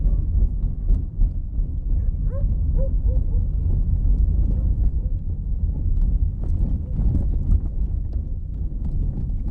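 A moving car, with a steady low rumble of road and wind noise and irregular knocks throughout. A few short squeaks come about two and a half seconds in.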